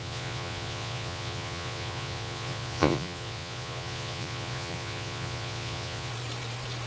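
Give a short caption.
Steady hiss of running water over a low hum.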